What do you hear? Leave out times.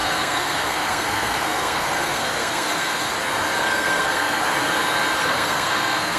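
Hand-held hot air gun blowing steadily, drying the paint on a mixed-media canvas: an even rush of air with a faint high whine.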